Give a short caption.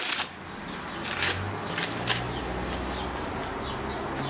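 Dry reeds and sticks catching and burning inside a clay tandoor oven.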